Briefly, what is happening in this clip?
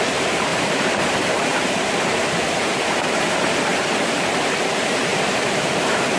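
Steady rush of flowing river water.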